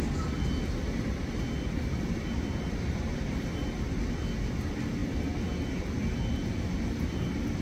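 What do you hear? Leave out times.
Jet engines of a taxiing Boeing 747 freighter, a continuous low rumble with a steady drone.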